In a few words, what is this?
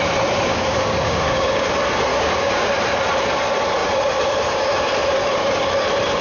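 freight train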